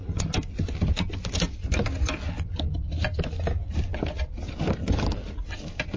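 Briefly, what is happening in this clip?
Irregular clicks, knocks and light rattles of gloved hands handling plastic dash parts and wiring-harness connectors behind a car's head unit.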